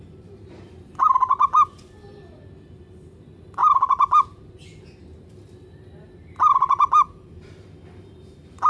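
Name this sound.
zebra dove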